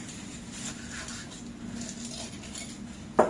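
A knife knocking once, sharply, against a plastic cutting board about three seconds in, while a whole raw chicken is cut into pieces. A faint steady hum runs underneath.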